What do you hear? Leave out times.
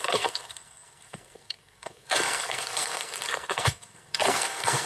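Sharp dodos chisel on a long pole thrust into the base of an oil palm.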